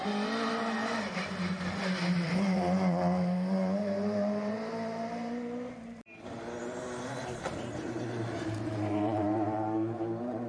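Rally car engines running hard on a stage: one car, then, after an abrupt cut about six seconds in, a second, lower-pitched engine whose note climbs near the end.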